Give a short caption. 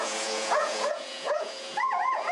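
A vacuum cleaner running with a steady hum.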